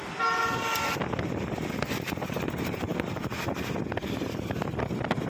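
A vehicle horn sounds once, briefly, about half a second in, over the steady low rumble of a moving vehicle with scattered rattles and knocks.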